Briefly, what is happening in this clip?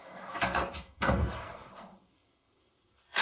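Hand-lever turret reloading press cycling brass cartridge cases through its dies.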